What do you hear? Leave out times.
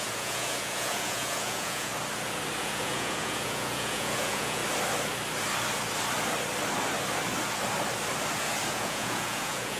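Hot Boss 4000 PSI hot-water pressure washer running steadily, its engine hum under the loud hiss of the high-pressure hot-water jet striking the front of a travel trailer.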